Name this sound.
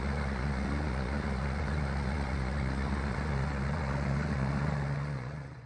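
aircraft engine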